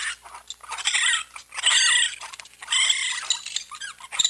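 Raccoon calling: a run of high, wavering chittering calls in clusters about a second apart, with one sharp click near the end.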